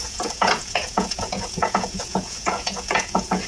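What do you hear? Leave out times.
Food sizzling in hot oil in a ceramic-coated frying pan while a wooden spatula stirs it, scraping and knocking against the pan many times over a steady hiss.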